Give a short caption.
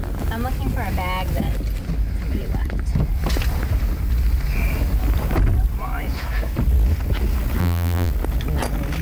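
A steady rumble under the bridge deck.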